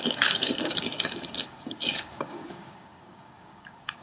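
A small stirrer scraping and clicking quickly and irregularly against the sides of a small plastic cup as a candy-kit mix is stirred, for about two and a half seconds. A few faint clicks follow near the end.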